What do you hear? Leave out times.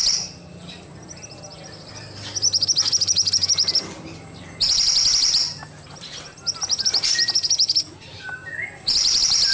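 Minivet (burung mantenan) singing.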